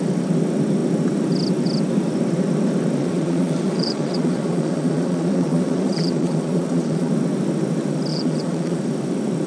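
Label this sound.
bird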